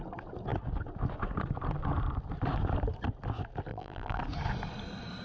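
Underwater sound through a diver's camera housing: irregular bubbling and clicking from scuba exhaust bubbles and handling, over a low rumble. A softer, steady hiss runs for a second or so near the end.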